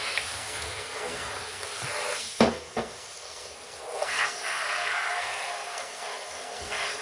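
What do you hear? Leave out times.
Water from a handheld shower running steadily into a bathtub, rinsing a tumble dryer's plastic condenser unit.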